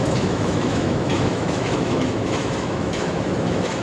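Busy railway station ambience: a steady rumble and hiss of trains at the platforms, with a faint steady tone and scattered faint clicks.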